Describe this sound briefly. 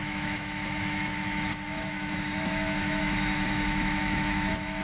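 Robo R2 3D printer running, a steady motor hum with scattered sharp ticks, as its Z-axis stepper motors raise the print bed toward the nozzle during the Z-offset calibration.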